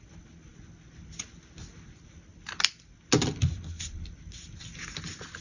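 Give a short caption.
Paper pages of a disc-bound planner being handled on a desk.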